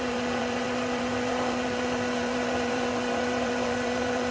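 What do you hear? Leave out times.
Hand-held stick blender (mixer) running steadily while it purees cucumber with cooled tea, with a strong low motor hum.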